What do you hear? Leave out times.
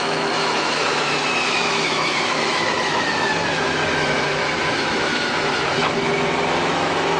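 A car's engine and road noise heard from inside the cabin while driving.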